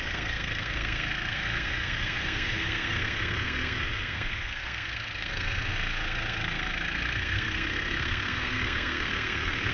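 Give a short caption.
Racing go-kart at full race pace.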